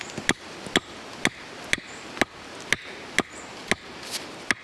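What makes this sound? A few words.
hatchet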